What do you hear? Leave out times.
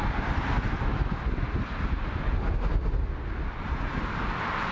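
Jet airliner engine noise over a heavy low rumble of strong wind buffeting the microphone, the sound changing abruptly a couple of times.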